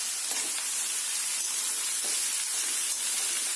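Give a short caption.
Diced snake gourd sizzling in hot oil in a metal kadai while being stirred with a perforated metal ladle: a steady frying hiss, broken now and then by short scrapes and clinks of the ladle against the pan.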